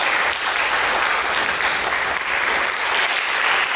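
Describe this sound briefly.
Audience applauding.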